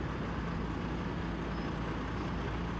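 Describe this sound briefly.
Steady traffic rumble.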